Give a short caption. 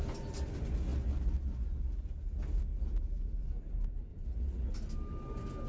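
A tram running slowly into a stop, heard from inside the driver's cab: a steady low rumble with scattered clicks, knocks and rattles from the wheels and car body.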